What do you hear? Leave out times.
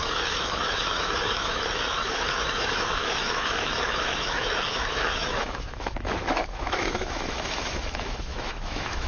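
Hand-crank ice auger drilling through lake ice: a steady grinding scrape of the blades cutting into the ice.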